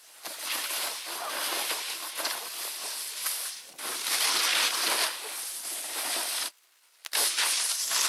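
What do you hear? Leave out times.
A snowboard sliding and carving through snow.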